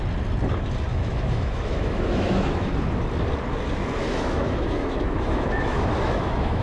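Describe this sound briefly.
Steady rush of wind on the microphone and city traffic noise, heard while riding a bicycle through traffic.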